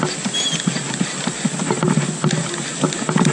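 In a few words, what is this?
fishing reel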